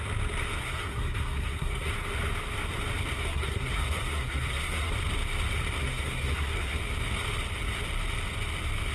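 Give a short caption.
Wind rushing over the microphone of a camera mounted on a motorcycle riding at road speed, a steady rumble with the bike's engine and tyre noise underneath.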